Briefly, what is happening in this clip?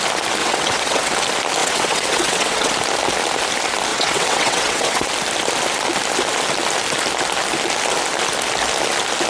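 Steady rain falling on a surface: an even hiss dotted with many separate drop ticks, and two louder drop hits close together late on.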